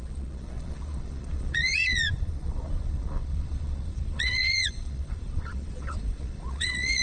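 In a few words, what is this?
waterfowl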